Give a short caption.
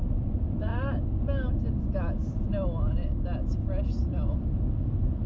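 Inside a car's cabin at highway speed: a steady low rumble of tyres and engine.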